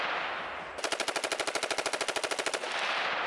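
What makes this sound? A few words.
machine gun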